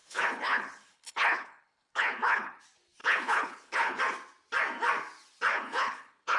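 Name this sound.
dog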